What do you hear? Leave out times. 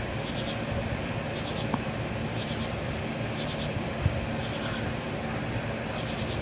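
Night insects chirping in a steady, even rhythm of short high pulses.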